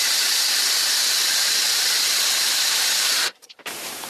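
Handheld circular saw cutting a board along a straight-edge guide, heard as a steady, thin hiss that cuts off abruptly about three and a half seconds in.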